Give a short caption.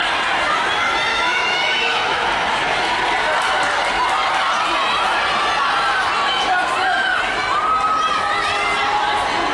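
Crowd of spectators in an indoor track arena shouting and cheering runners on during a race, many voices overlapping in a steady din.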